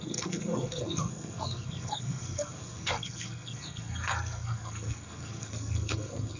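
Outdoor background of birds chirping, short high calls scattered throughout, with a handful of sharp clicks and a low steady hum beneath.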